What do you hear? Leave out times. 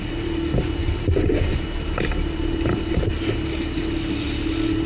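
Boat's outboard motor running with a steady hum.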